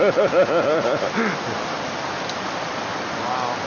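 A man laughing, a quick run of 'ha's lasting about a second, followed by one short further laugh, over the steady rush of a creek running over rocks.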